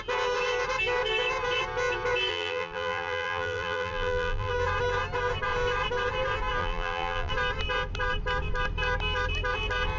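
Car horns honking, several at once, with overlapping held tones that go on throughout.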